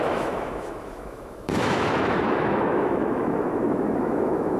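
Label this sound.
firecracker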